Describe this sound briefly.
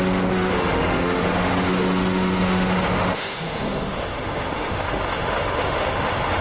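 Heavy diesel engine of a tipping dump truck running at steady raised revs.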